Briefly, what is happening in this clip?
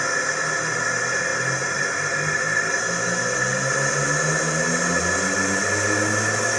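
Compressed-air Tesla turbine with lexan disc blades running up to speed.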